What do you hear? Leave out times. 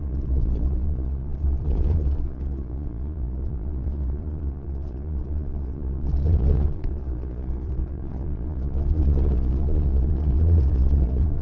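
Steady low rumble of road and engine noise heard inside a moving car.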